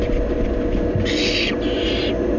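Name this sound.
barn owl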